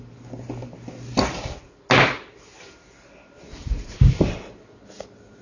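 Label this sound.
knock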